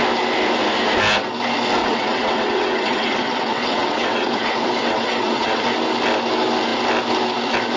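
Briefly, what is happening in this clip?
A drill press converted to a wood carver, its small carving bit grinding out the bowl of a wooden spoon blank.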